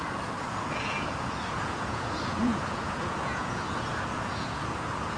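Steady outdoor background noise with scattered faint bird calls and a brief low call about two and a half seconds in.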